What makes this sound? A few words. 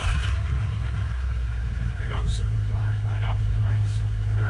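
diesel engine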